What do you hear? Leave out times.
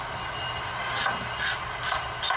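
Kitchen knife cutting a red bell pepper on a plastic cutting board.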